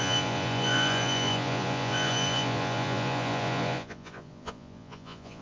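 Table saw running steadily with a low hum. It cuts off about three and a half seconds in, followed by a few light clicks and taps.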